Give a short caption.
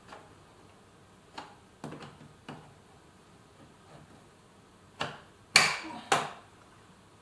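Scattered small clicks and knocks of hand work at a car door's plastic interior trim.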